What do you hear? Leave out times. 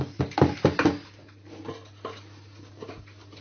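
A utensil clinking and scraping against a plastic bowl and container as the kataifi and pistachio mixture is scooped and pressed down.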